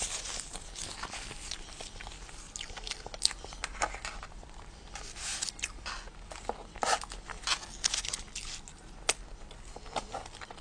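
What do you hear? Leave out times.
Close-miked chewing and mouth sounds of eating chocolate crepe cake, a steady run of wet smacks and short clicks.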